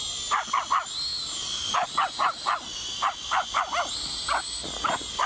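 Pomeranian puppy barking about a dozen times in short barks, in quick runs of three or four, over the steady high whine of a small toy quadcopter drone's motors, which wavers slightly in pitch.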